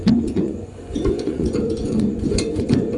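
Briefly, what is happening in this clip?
Thin metal wire birdcage clicking and rattling as a hand works its door and reaches inside to catch a small bird.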